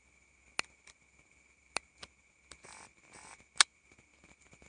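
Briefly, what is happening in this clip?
Scattered sharp clicks, about six spread unevenly.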